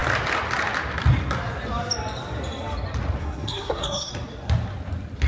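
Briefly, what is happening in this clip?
Live basketball game in a gym: the ball bouncing on the hardwood court with short sneaker squeaks. Players' and spectators' voices run underneath, echoing in the large hall.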